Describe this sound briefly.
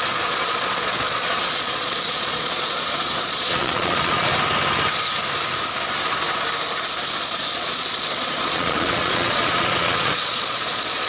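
Stationary diesel engine running steadily, belt-driving a homemade table circular saw that rips old mahogany planks lengthwise. Three long cuts fill the first two-thirds with a hissing, rasping blade noise over the engine.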